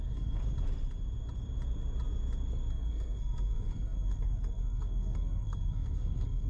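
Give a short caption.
Steady low rumble of a vehicle travelling on the road.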